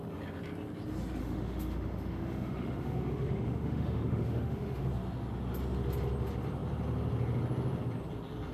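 Iveco Crossway bus's diesel engine idling at a stop, a steady low rumble. It grows louder about one and a half seconds in and eases off near the end.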